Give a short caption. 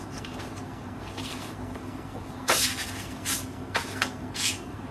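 Handling noise of a plastic Blu-ray case and its cardboard outer box.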